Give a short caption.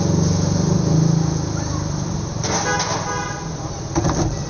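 Street traffic: motorcycle and minibus engines running steadily.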